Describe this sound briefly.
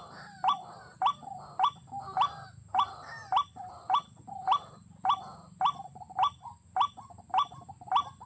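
Watercock calling.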